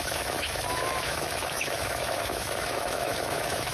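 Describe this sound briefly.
Heavy rain pouring steadily onto leaves, wood and wet ground, a constant hiss with a few sharp taps of drops landing close by.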